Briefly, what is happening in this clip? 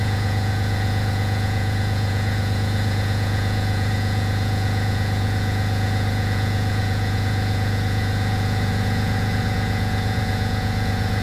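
A steady deep hum.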